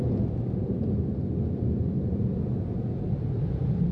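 Automatic car wash tunnel equipment heard from inside the car's cabin: a steady low rumble.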